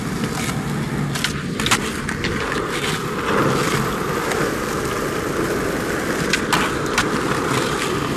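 Skateboard wheels rolling on rough asphalt, a steady rumble, broken by several sharp wooden clacks of the board being popped and landed during flatground tricks, the loudest about one and a half seconds in.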